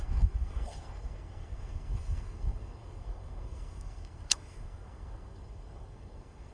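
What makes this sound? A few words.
microphone noise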